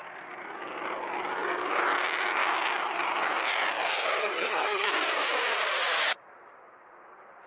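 F-22 Raptor fighter jet's twin F119 turbofan engines climbing out after takeoff and passing overhead: the jet noise grows loud, with falling sweeps in the noise as it goes over. About six seconds in it cuts off suddenly, and the quieter, building noise of the next Raptor taking off follows.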